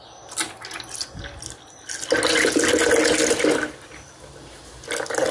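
Milk poured into a plastic blender jar onto canned peaches, a splashing pour of about a second and a half starting about two seconds in, with a few light taps before and after.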